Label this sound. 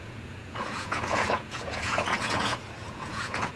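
cat toy motor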